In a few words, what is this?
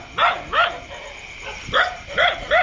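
dog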